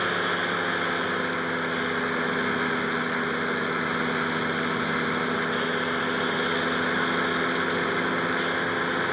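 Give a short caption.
Rotax 582 two-stroke twin engine of a Buckeye powered parachute running at a steady speed, its note holding even with no revving up or down.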